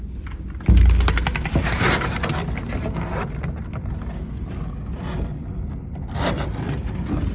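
Vertical window blind slats clattering and rattling against each other as a hand pushes them aside, in two bouts: a loud one starting about a second in and a second one near the end.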